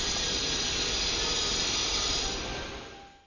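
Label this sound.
hiss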